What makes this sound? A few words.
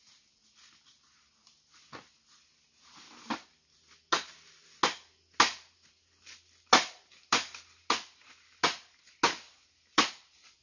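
breaking wood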